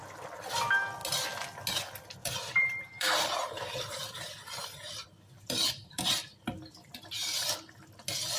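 Metal ladle stirring a thick simmering beef meat sauce in a pan, a run of uneven scraping, sloshing strokes that starts about half a second in.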